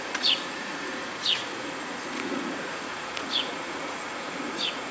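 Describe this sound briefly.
Insects chirping.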